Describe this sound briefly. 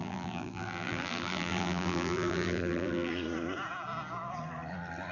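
Motocross motorcycle engines revving hard as riders race past on the dirt track, the pitch climbing and dropping with the throttle.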